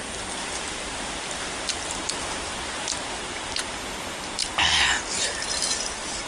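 A person chewing a mouthful of spicy Korean noodles close to the microphone: scattered soft mouth clicks and smacks over a steady hiss, with one louder, longer rushing sound about four and a half seconds in.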